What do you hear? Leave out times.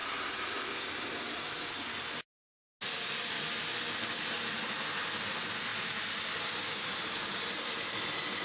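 N-gauge model trains running on plastic sectional track.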